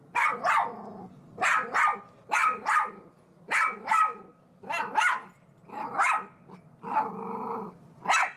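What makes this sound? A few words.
dog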